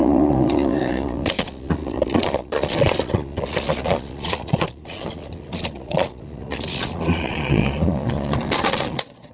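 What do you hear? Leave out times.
Boxed action figures and crumpled packing paper being handled in a cardboard shipping box: paper crinkling, cardboard scraping, and a string of sharp knocks and clacks as packages are pulled out and set down.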